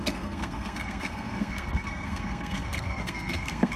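Electric motor of a child's battery-powered ride-on toy motorbike running, its plastic wheels rolling over rough asphalt: a thin steady high whine over a rumbling noise, with a few light clicks. It cuts off suddenly near the end.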